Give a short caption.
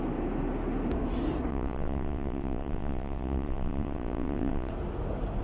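A car being driven, heard from inside the cabin: a steady engine and road rumble, with two brief light clicks.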